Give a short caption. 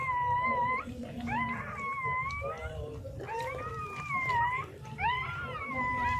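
Dog whining during whelping.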